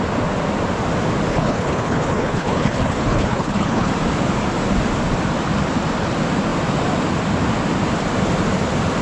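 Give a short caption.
Floodwater rushing steadily, an even loud hiss with no breaks.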